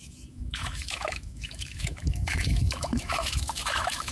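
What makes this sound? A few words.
water splashing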